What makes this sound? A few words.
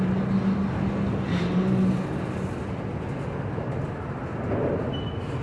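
freight train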